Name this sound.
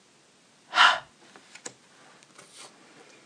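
breath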